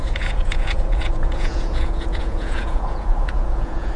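Light scraping and a few faint clicks as a cable is fitted onto a lead-acid battery terminal by hand, over a steady low rumble.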